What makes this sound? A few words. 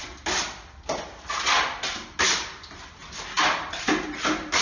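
scraper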